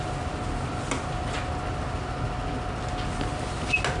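Steady electrical hum over low room noise, with a few sharp clicks scattered through, the loudest a little over three and a half seconds in.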